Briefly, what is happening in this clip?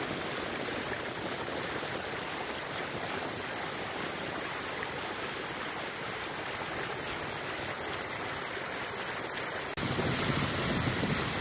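Steady rush and splash of river water as a cruising boat's bow plows through it under way.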